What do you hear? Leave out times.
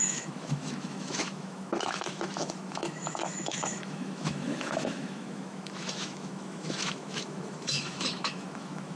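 Homemade slotted-angle-iron tire bead breaker being worked around an old tire on a steel wheel.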